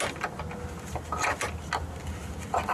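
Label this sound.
metal bracket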